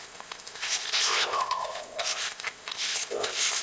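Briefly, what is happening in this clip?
Styrofoam packing insert and cardboard box being handled and slid apart: foam rubbing and scraping with short squeaks, and crinkling of a thin plastic sleeve.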